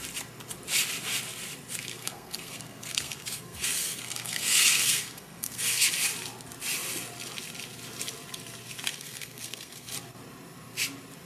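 A plastic zipper-lock bag crinkling and rustling in irregular bursts as it is handled, loudest near the middle, with one short crackle near the end.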